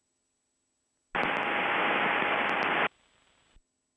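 A burst of static through the aircraft's headset audio: loud, even hiss that breaks in about a second in, cuts off abruptly under two seconds later, then trails as fainter hiss ending in a click, like a radio or intercom channel opening and closing.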